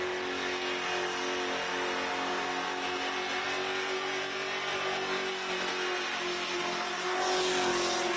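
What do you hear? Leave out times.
Supercharged engine of a VR Commodore ute held at high revs through a burnout, rear tyres spinning and smoking on the bitumen.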